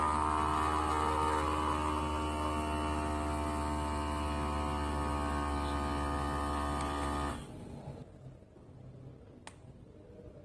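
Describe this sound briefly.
CERA+ PCM03 portable electric espresso maker: its power button clicks.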